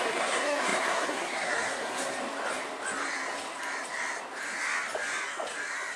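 Electric local train (EMU) running along the track, its steady rail noise fading, while from about two seconds in crows caw repeatedly, about three calls a second.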